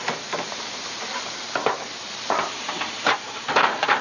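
Barbecue-sauced chicken sizzling on the hot grate of a Char-Griller Gravity 980 charcoal grill, with metal tongs clacking and scraping several times as the whole spatchcocked chicken is lifted off.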